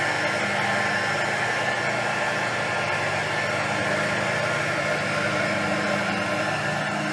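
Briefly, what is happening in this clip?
Handheld craft heat gun running steadily, its fan blowing hot air across wet epoxy resin to push the white paint into wave patterns.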